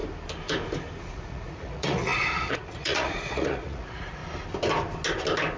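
Flat-blade screwdriver prying a plastic retaining clip off a dryer drum roller's metal shaft: a string of irregular clicks, scrapes and knocks, with a sharp snap at the very end as the clip comes free.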